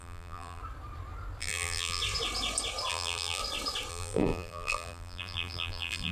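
A bird calling faintly in two runs of quick, evenly spaced high chirps, about five a second, the first from about two seconds in and a shorter one near the end. A single soft knock about four and a half seconds in.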